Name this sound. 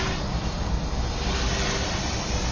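RC helicopter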